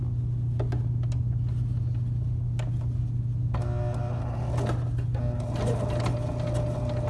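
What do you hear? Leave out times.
Domestic electric sewing machine stitching a seam.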